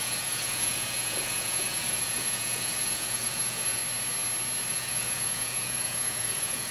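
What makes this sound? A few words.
vacuum cleaner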